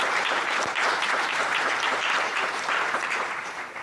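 Audience applauding at the end of a talk, a steady patter of many hands clapping that dies away near the end.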